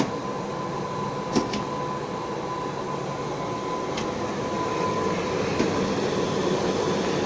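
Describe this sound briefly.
TPU elastic tape extrusion line running: a steady machine hum with a constant mid-pitched whine and a fainter high whine over it. A few short sharp clicks are scattered through it.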